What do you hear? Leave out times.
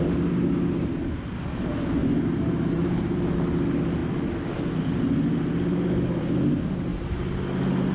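Toyota LandCruiser 76 Series engine running while driving.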